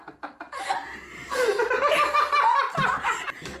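People laughing heartily, a man among them, in quick repeated bursts that are loudest from about one and a half seconds in.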